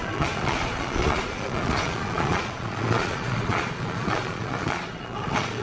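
Metal shopping carts rolling and rattling across a store floor, with a regular clack nearly twice a second.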